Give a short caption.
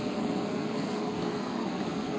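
Steady cabin noise inside a jet airliner descending on approach: an even rush of engine and airflow noise with a faint steady hum throughout.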